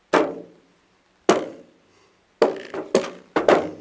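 Five sharp knocks, each with a short ringing tail. The first three come about a second apart and the last two about half a second apart, in an even beat.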